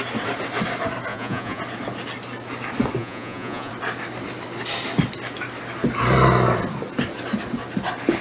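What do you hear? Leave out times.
German Shepherd puppy and adult German Shepherd panting while they play, with scattered small clicks and scuffles.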